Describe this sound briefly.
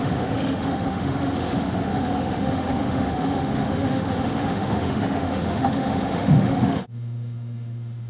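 Water sloshing and gurgling close by a boat's hull, with a steady low rumble underneath.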